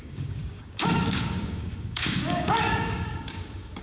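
Naginata fencers clashing: sharp strikes and stamps at about a second in, again past two seconds and near the end. Each is followed by long shouted kiai calls that ring in the hall.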